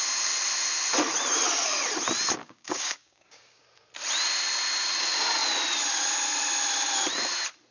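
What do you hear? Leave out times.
Cordless drill driving a hole saw through a plastic snowmobile body panel. It runs in spurts.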